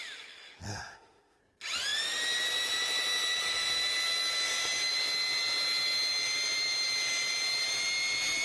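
Corded DeWalt mud-mixing drill turning a two-bladed paddle in a bucket of drywall joint compound. It winds down at the start, gives a short burst about a second in, then spins up quickly and runs at a steady high whine.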